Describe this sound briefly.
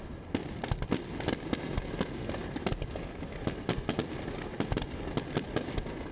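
Fireworks display firing a rapid barrage.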